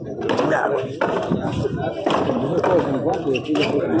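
A pelota ball being hit by hand and smacking against the frontón wall during a rally, as several sharp smacks about a second apart. Voices talk over the play throughout.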